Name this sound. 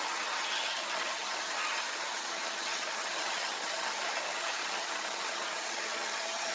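chainsaw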